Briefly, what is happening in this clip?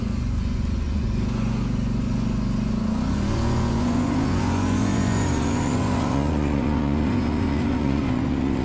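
Kawasaki Brute Force 750 ATV's V-twin engine revving up and down, its pitch rising and falling again and again while it is ridden.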